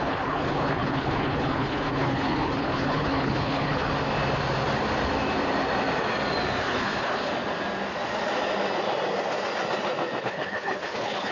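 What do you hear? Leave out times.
A train rolling past close by with a steady rumble of wheels on rail.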